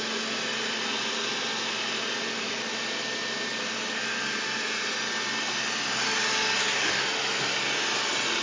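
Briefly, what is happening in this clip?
Robot vacuum starting up.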